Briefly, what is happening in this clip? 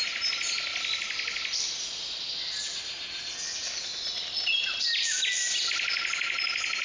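Dawn chorus of many songbirds, led by a common nightingale: varied phrases of fast rattling trills and whistles.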